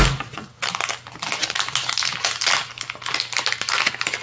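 Plastic packaging bag crinkling and rustling in a run of irregular crackles as hands pull it open and work the small gyro unit out. The sharpest crackle comes just after the start.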